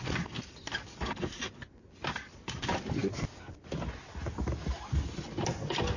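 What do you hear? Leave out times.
Irregular clicks, taps and knocks of fuel injectors and the fuel rail being handled and worked into their seats in the intake.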